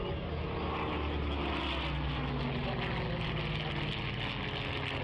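A Second World War fighter's V12 piston engine running as the aircraft flies overhead, its pitch shifting about two seconds in.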